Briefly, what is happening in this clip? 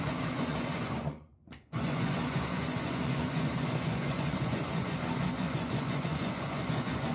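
Countertop electric snow cone machine running, its motor shaving ice with a loud, steady whir and hum.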